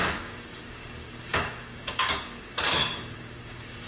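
A handful of sharp knocks and clinks, the first the loudest, spread over about three seconds, as someone off to one side handles things while getting out a storage jar.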